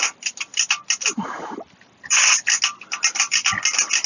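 Aerosol can of WD-40 Specialist contact cleaner spraying: a faint hiss a little over a second in, then a short, louder hiss about two and a half seconds in. Rapid, irregular ticking runs underneath.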